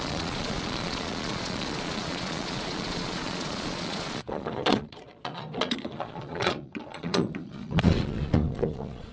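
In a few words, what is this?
rain, jeep engine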